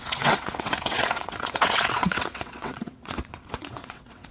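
Foil wrapper of a trading-card pack being torn open and peeled back: a dense crinkling crackle for about three seconds, thinning to a few scattered crinkles near the end.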